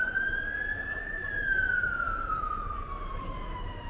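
Emergency vehicle siren in a slow wail, loud over street traffic. It rises in pitch for about a second and a half, falls for about three seconds, then starts to rise again near the end.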